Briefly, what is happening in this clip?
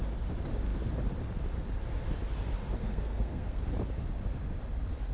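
Wind buffeting the microphone of a car-mounted GoPro while the car is driving, mixed with low road and tyre rumble.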